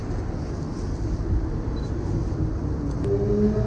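City road traffic: a steady low rumble of passing vehicles. Near the end, a single engine's note comes up and rises slightly as a vehicle pulls away.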